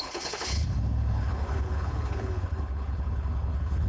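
Car engine started: a short noisy burst of cranking, then the engine catches about half a second in and runs with a steady, deep rumble as the car pulls away.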